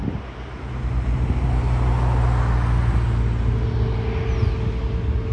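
Airbus A350-941's Rolls-Royce Trent XWB jet engines running at taxi power as the airliner turns on the runway: a steady low drone with a faint whine, growing louder about half a second in.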